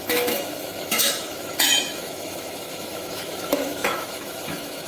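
A metal spoon scraping against an aluminium pot while stirring chopped tomatoes into cooking bottle gourd, three sharp strokes in the first two seconds and a couple of softer ones later, over a steady low sizzle from the pot.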